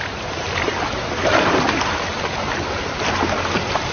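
River water splashing and sloshing as hippopotamuses move in the water, pushing a floating wildebeest carcass between them.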